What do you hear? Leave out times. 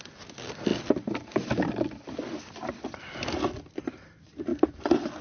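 Irregular metallic clinks, knocks and scrapes of hand tools working on a trailer's brake parts.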